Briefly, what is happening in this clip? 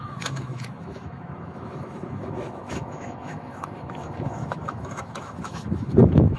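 Hand tools at work on a car engine.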